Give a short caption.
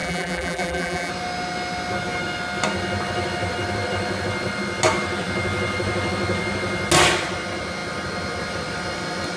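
Honey extractor's new electric drive motor starting up.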